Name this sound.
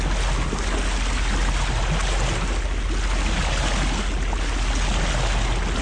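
bow wave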